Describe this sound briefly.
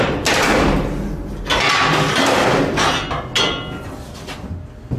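Metal clanks and scrapes from the folding deck's rails, hinges and latches being worked inside a metal livestock trailer. There are about five sudden knocks, each ringing on briefly and echoing in the trailer's metal body.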